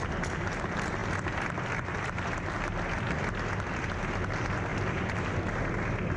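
A large audience applauding, with steady clapping throughout.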